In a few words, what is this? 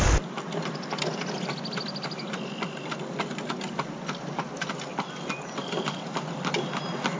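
wind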